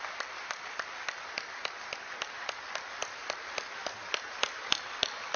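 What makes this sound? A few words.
applause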